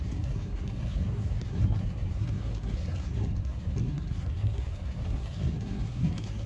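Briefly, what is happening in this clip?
Rain falling on a car's roof and windscreen over the steady low rumble of the car driving, heard from inside the cabin.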